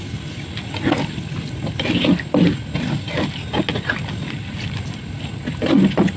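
A spatula stirring a coconut-milk vegetable stew in a nonstick wok: liquid sloshing, with several scrapes and knocks of the spatula against the pan.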